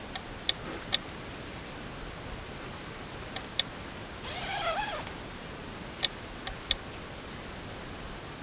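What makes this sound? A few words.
clicks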